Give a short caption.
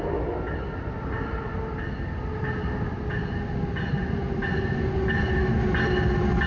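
Amtrak train led by an ACS-64 electric locomotive approaching and running into the platform.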